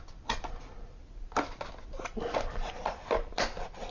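Paperboard trading-card box being opened by hand: scattered sharp clicks and taps as the tucked end flaps are pried loose and folded back.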